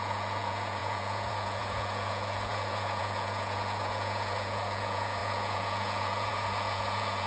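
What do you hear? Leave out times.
Metabo water pumping station's electric pump running steadily, a constant motor hum and whir.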